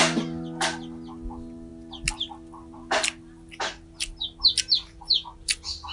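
Chickens clucking in short repeated calls, with small birds chirping and a few sharp clicks.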